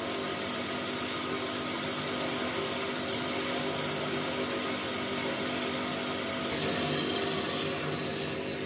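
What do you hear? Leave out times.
Power saws cutting wood.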